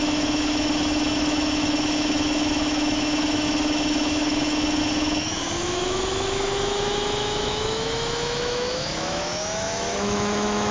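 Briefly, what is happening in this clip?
Blade 300X electric RC helicopter's brushless motor and rotor heard close up from a camera mounted on the airframe.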